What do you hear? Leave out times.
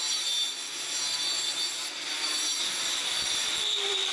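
Angle grinder cutting through stainless steel expanded metal lath.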